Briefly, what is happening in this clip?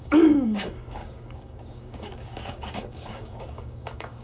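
Cardboard box being opened by hand: scattered crisp rustles, taps and tearing of the flaps and packaging.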